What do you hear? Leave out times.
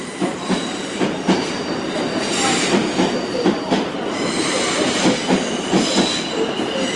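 South West Trains Class 444 Desiro electric multiple unit departing, its wheels clicking over the rail joints with a steady high-pitched whine.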